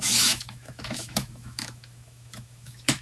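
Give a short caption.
Cardstock pieces being handled and set down on a crafting table: a string of light taps and clicks.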